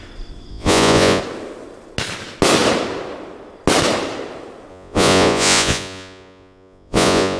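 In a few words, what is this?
firework cake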